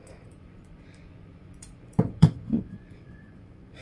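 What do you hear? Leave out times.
Objects being set down on a cardboard box.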